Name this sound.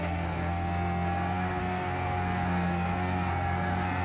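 boat motor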